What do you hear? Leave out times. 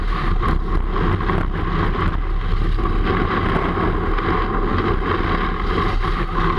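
Snowboard sliding and carving over groomed snow, heard close up from a camera on the board's nose: a steady rushing hiss of the base and edges on the snow, mixed with wind.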